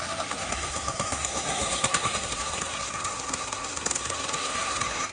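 Wangye CBC 50 scooter's small two-stroke engine running as the scooter rides along, with a steady high whine coming in about halfway. The sound cuts off suddenly near the end.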